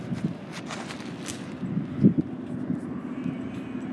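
A steady low background hum, with a few bumps and rubs from a phone being handled, the loudest bump about two and a quarter seconds in.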